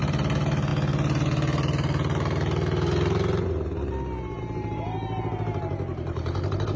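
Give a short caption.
Engine of a homemade four-wheel-drive jerico ('girico') working hard as it pulls a load of passengers up a muddy track.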